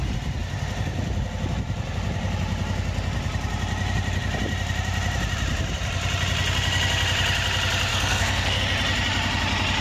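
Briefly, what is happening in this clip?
Suzuki V-Strom 1000's V-twin engine idling steadily.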